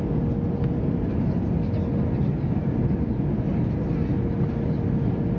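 Airbus A321 cabin noise on final approach with flaps extended: a steady deep rumble of the jet engines and rushing airflow, with a faint steady hum.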